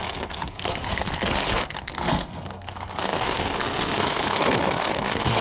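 Crinkling, rustling handling noise as costume jewelry is sorted through by hand, with a few light clicks of beads and pieces knocking together.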